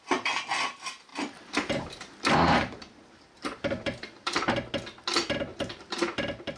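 Metal hand tools knocking, clanking and scraping on car parts: an uneven run of sharp knocks and rattles, loudest about two and a half seconds in.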